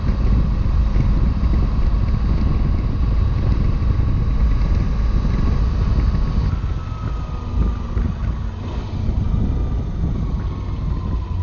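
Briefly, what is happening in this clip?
Kawasaki Versys-X 300's parallel-twin engine running at highway speed under heavy wind noise.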